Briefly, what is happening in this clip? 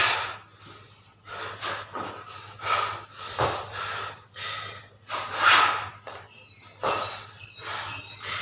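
A man breathing hard in quick, sharp puffs.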